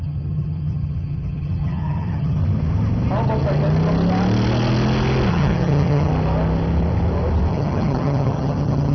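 Model A rat rod with a 327 Chevrolet small-block V8, racing a pickup truck off the drag-strip start line and accelerating hard down the track. The engine note climbs steadily in pitch and grows loud as the cars pass, drops sharply about five and a half seconds in, then holds a steady lower note as they run away.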